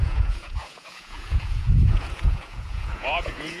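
Wind buffeting the microphone in uneven low gusts, loudest about two seconds in, with a short distant voice near the end.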